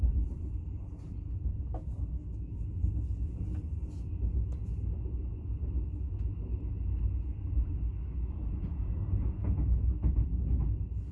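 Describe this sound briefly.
Passenger train carriage rumbling along the track, heard from inside the coach, with scattered clacks and rattles over the running noise.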